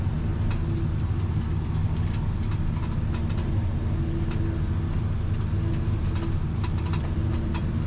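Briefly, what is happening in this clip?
Tractor engine running steadily under load while pulling a manure spreader that is flinging out manure, heard from inside the closed cab. Scattered light clicks and ticks ride over the drone.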